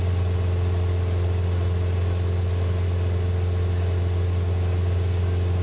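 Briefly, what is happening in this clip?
Single-engine floatplane's piston engine and propeller running steadily in flight, a deep, even drone heard from inside the cockpit.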